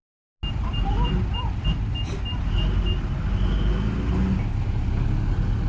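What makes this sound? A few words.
heavy machinery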